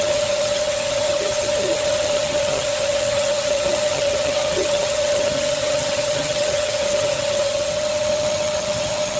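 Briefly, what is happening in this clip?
Vacuum cleaner running steadily with a constant whine over a rushing hiss, cleaning the inside of a car.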